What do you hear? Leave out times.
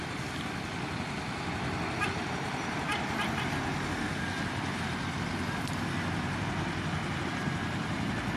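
Shantui bulldozer's diesel engine running steadily under load, with a few sharp metallic clicks scattered through it.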